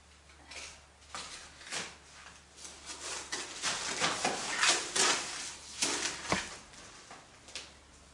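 Scraping and rubbing as wet, rehydrated clay is pressed by hand and smoothed with a trowel into a hole in an old wall. The sound is busiest in the middle, with a sharp knock about two-thirds of the way through.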